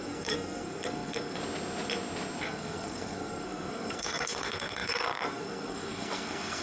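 A few scattered light taps, then a rapid rattle of clicks lasting about a second, just past the middle.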